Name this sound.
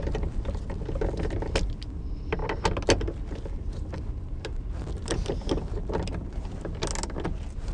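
ratchet wrench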